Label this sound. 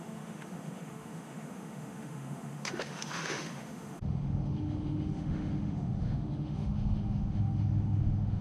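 boat motor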